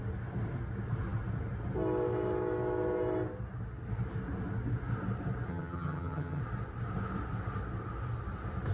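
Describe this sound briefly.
Passenger train running with a steady low rumble.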